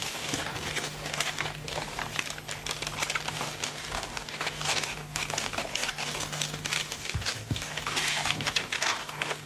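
A sheet of paper being handled, folded and creased, giving a continuous irregular crinkling and rustling.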